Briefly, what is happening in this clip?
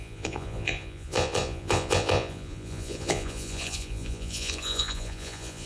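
A spatula knocking and scraping inside a plastic food-chopper bowl of chopped walnuts.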